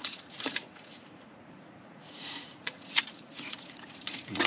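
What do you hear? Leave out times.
Plastic hose clips, hoses and the EVAP purge valve in a car's engine bay clicking and rattling as a gloved hand works them loose.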